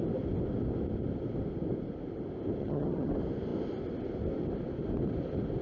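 Strong sea wind buffeting the microphone over the rush of surf breaking and washing over the rock ledge, a steady low noise that swells slightly a few times.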